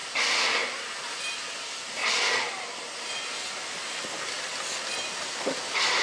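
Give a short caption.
Ex-South African Railways NG G16 Beyer-Garratt steam locomotive working slowly, giving separate hissing chuffs of steam.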